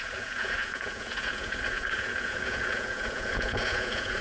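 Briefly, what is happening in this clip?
Mountain bike ridden over a dirt singletrack, heard from an action camera carried on the ride: a steady rumble and rattle from tyres and trail, under a steady high whine, broken by sharp knocks as the bike hits bumps.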